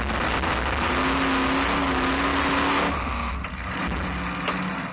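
Demolition derby car's engine running hard, heard very loud from inside the car. The engine note holds high, drops about three seconds in, then settles lower near the end.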